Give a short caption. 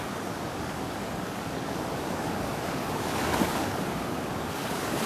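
Ocean surf.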